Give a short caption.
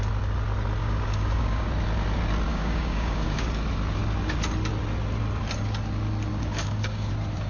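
Tractor diesel engine running steadily at a low, even pitch while pulling a sensor-arm inter-row hoe through the soil.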